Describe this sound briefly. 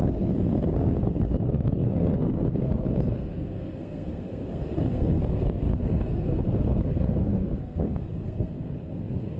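Wind buffeting the microphone of a paraglider pilot's camera in flight: a loud, steady low rumble that eases a little a few times.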